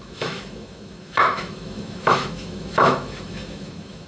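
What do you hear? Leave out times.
Kitchen knife slicing a king oyster mushroom on a wooden cutting board.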